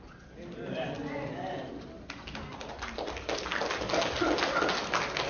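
Congregation sitting back down in wooden pews after a hymn: a low murmur of voices, then from about two seconds in a dense scatter of knocks, clicks and rustles as people settle into their seats and handle their hymnals.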